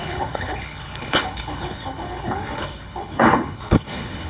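Chickens clucking faintly in the background. About a second in, and again about three seconds in, there is a sharp knock; the second one is louder and rings briefly, like a utensil or bowl set down on the table.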